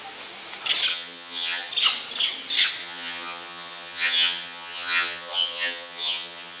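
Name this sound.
monkey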